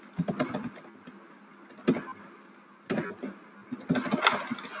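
Computer keyboard typing: four short bursts of key clicks about a second apart.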